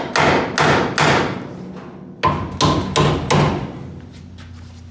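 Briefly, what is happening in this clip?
Hammer blows on the steel shock mount bracket of a car's front frame, in quick runs of four to six strikes with short pauses, each with a brief metallic ring.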